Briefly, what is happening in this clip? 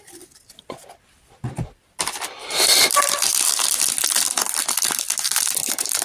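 Foil wrapper of a Select football card pack being slit open and crinkling.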